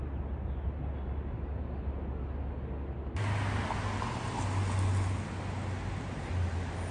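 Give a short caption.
A steady low rumble.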